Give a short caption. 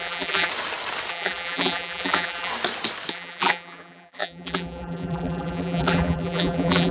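A fingerboard clicking and clacking on a flat wooden ramp board as tricks are popped and landed, at irregular intervals, over a steady hiss.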